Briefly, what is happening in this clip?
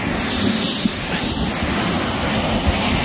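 Plastic sled sliding fast down a snowy hill: a steady rush of the sled hissing over the snow, with spraying snow and wind noise on the phone's microphone.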